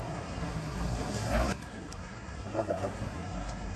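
Street traffic rumbling steadily, with brief snatches of voices from the people standing close by.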